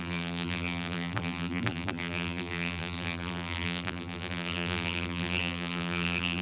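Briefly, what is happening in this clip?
Birds chirping faintly in short scattered spells, several times, over a steady low hum of background noise.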